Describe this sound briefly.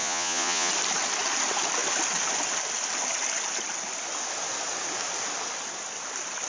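Steady rush of a rocky mountain stream running over stones and small cascades.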